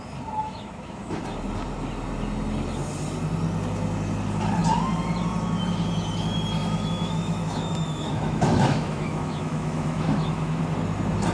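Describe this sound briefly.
Airbus A350-900's Rolls-Royce Trent XWB turbofans on approach overhead.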